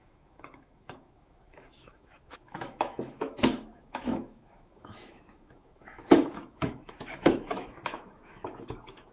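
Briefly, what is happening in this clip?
A large empty plastic water bottle being grabbed, pushed and knocked about by a baby: irregular crackles, pops and knocks of thin plastic, coming in bursts with short pauses.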